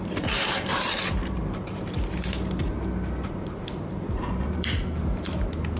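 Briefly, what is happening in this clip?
Unboxing handling of a MacBook Pro power adapter and its packaging: irregular sharp clicks and taps of plastic and cardboard.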